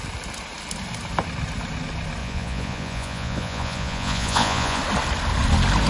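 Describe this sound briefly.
New Suzuki Jimny's 1.5-litre four-cylinder petrol engine working under load as the SUV crawls through a mud-filled rut, with its wheels churning the mud and water.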